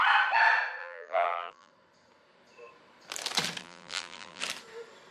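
Three short, loud calls in quick succession, then four sharp knocks of a knife on a wooden cutting board as dates are cut.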